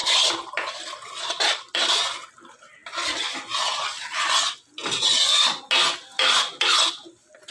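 Metal spoon stirring curry gravy in a steel kadai, scraping against the pan in a run of irregular strokes that stop shortly before the end.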